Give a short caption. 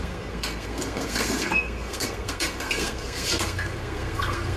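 Clinks, knocks and scrapes of a clear perforated colander bowl against a steel cooking pot as boiled jengkol beans are scooped out of the spiced cooking water and drained, a dozen or so irregular sharp strokes over a low steady hum.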